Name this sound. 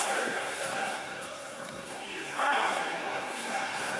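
voice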